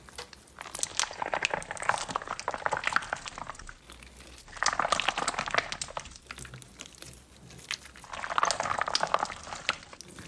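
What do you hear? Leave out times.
Clear slime filled with water beads being stretched and squeezed by hand.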